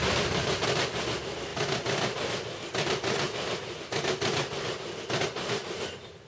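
Metrolink commuter train's bilevel coaches passing close by, their wheels clacking sharply and irregularly over rail joints and switch frogs; the clacking dies away about five and a half seconds in.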